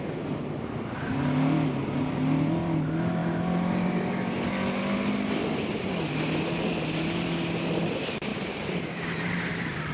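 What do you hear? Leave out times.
Mazda MX-5 Miata's four-cylinder engine on an autocross run, heard from inside the car, its pitch rising and falling again and again as the throttle opens and closes through the course. The tires squeal at times through the turns.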